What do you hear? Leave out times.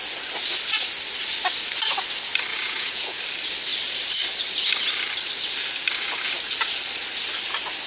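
A flock of chickens scratching and pecking in dry grass, with soft low clucks and scattered sharp scuffs and ticks, a few of them louder. A steady high-pitched drone sits behind them.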